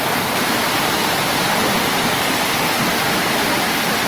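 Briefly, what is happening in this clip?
Tiered waterfall cascading down rock ledges: a steady, even rush of falling water.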